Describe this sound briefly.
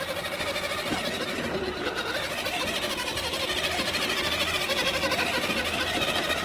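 JLB Racing JLB4 1/8-scale RC crawler's electric motor and geared drivetrain whining as it drives, the pitch rising and falling with the throttle.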